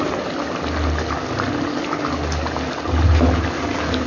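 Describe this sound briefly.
Chicken curry simmering in a pot, a steady bubbling.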